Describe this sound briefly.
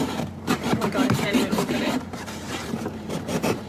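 Scissors cutting open a cardboard shipping box: the blade scraping and slicing through the cardboard in an irregular run of rasping strokes, with small sharp clicks and knocks.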